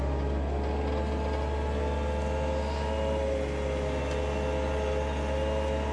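A large engine or machine running at steady speed: a deep drone with a whine above it that rises slightly just after the start and then holds.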